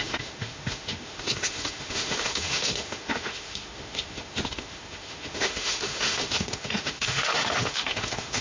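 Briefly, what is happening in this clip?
Split bamboo slats clattering and knocking together as they are handled and gathered from a pile, in irregular clicks with a few longer scraping rustles as slats slide against each other.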